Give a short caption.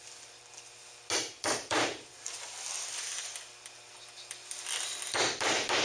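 A hammer lightly tapping nails through a beaver hide into a plywood board, tacking the leg holes shut. The taps come in four quick groups of two to four strokes, with quiet pauses between.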